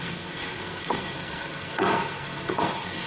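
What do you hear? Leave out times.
Noodles and vegetables sizzling faintly in a nonstick frying pan while a wooden spatula stirs and scrapes them.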